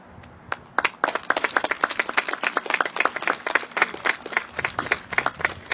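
A small group of people clapping their hands: it begins about half a second in, goes on as quick, overlapping claps, and thins out near the end.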